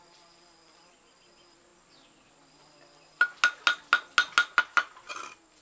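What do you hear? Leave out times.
Bricklayer's trowel tapping fired clay bricks down into fresh mortar.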